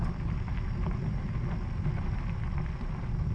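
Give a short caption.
Electric mountain bike ridden along a gravel track: tyres crunching over loose stones with scattered small clicks, over a steady low rumble.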